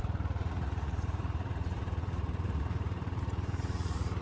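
John Deere 5210 tractor's three-cylinder diesel engine idling with a steady, even low pulse.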